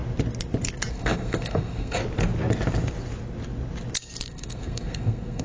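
Irregular small clicks and light plastic-and-metal rattles of a small nylon zip tie being pulled tight around the toothed belt loop on a 3D printer's X carriage, with pliers.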